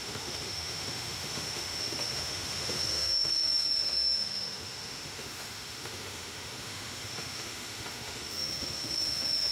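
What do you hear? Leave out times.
A diesel-hauled passenger train passes on a curve.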